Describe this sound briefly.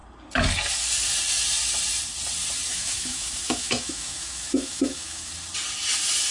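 Pancake batter sizzling in a hot, lightly oiled frying pan.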